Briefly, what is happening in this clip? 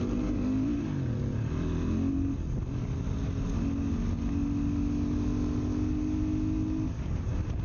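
Off-road dirt bike engine running under riding load, its pitch rising and falling as the throttle opens and closes.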